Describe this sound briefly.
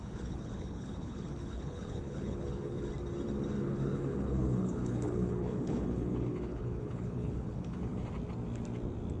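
Steady engine rumble.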